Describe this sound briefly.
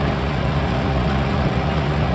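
A steady low engine hum runs throughout, with a few sharp clicks of xiangqi pieces being set down on the wooden board and the chess clock being pressed.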